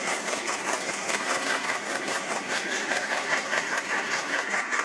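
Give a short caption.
Twin WDG3A ALCO-design diesel locomotives running past close by with a heavy engine rumble.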